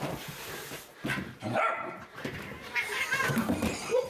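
Husky puppy barking and yipping at a cat, which hisses back at it during a play-fight.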